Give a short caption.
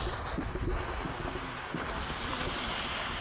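Xplode Lucky 9, a small 9-shot 20 mm consumer firework battery.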